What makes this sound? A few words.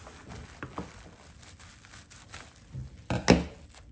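crinkling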